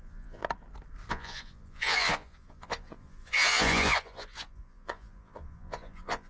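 CAT DX12 18-volt brushless cordless hammer drill backing a screw out of a log. Two short bursts of the motor come about one and a half and three and a half seconds in, with sharp clicks between them. Near the end the drill starts a steady run, its pitch rising.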